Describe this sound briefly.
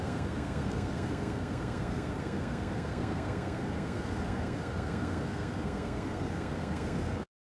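Steady rushing noise with a faint, thin high whine running through it.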